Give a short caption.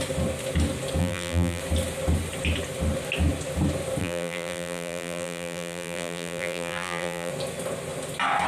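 Boondi frying.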